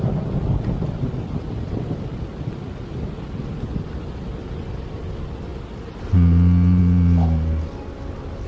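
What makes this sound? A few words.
thunderstorm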